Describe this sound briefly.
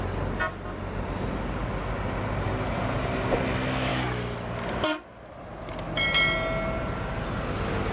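Coach buses and other highway traffic driving past at speed.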